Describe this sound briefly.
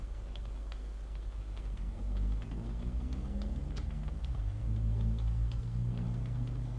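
Typing on a computer keyboard: a faint, irregular run of key clicks.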